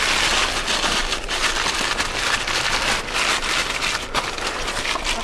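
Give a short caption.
Plastic toilet liner bag crinkling and rustling steadily as it is tucked in around the rim of a portable toilet's bucket.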